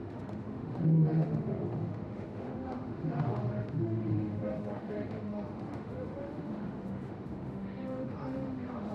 City Centre - Drunk Man Singing